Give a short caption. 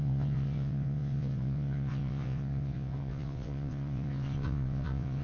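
Steady low hum of a boat motor running, with scattered light clicks and knocks.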